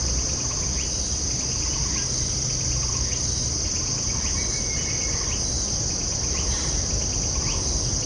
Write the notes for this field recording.
Near the high-speed railway, Birds sound, traffic sound, Zoom H2n MS+XY